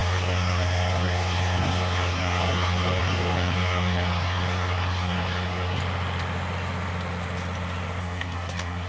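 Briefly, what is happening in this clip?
Massey Ferguson 1134 tractor's diesel engine running steadily under load while pulling an offset disc harrow through scrub.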